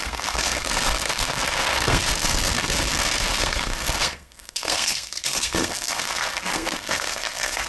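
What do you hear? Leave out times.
Packaging of a boxed bolt set being opened and unwrapped: crinkling and crackling with sharp snaps and clicks.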